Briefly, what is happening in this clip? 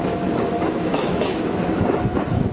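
Konan Railway Owani Line electric train pulling away and picking up speed: a steady low hum.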